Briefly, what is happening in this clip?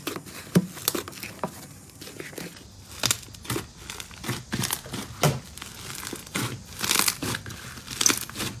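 Hands squeezing, pressing and kneading slime, making dense wet crackling and popping with many sharp little clicks.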